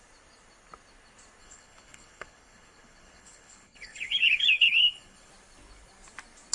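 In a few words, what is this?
peppershrike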